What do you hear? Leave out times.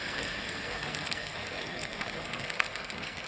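A Mariazellerbahn class 1099 electric locomotive pulls away slowly, its motors giving a faint, slightly rising whine.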